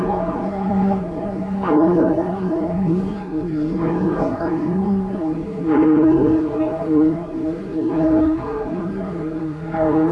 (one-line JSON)
{"title": "Rue de la Capitale, Marseille, France - Marseille - quartier du Roucas-Blanc - Festivité du 15 Août.", "date": "2022-08-14 20:30:00", "description": "Marseille - quartier du Roucas-Blanc\nFestivité du 15 Août.\nLa procession arrive à la bonne mère.\nLe son du bourdon résonne sur la ville pendant que l'orage gronde.\nPrise de son : JF CAVRO\nZoom F3 + Neuman KM 184", "latitude": "43.28", "longitude": "5.37", "altitude": "74", "timezone": "Europe/Paris"}